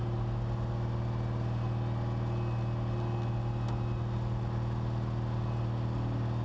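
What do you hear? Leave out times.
Tow truck's diesel engine running steadily while its winch drags a semi tractor out of a ditch.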